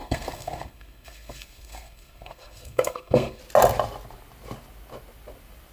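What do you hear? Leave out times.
Handling noise of a cardboard watch box and its paper packaging.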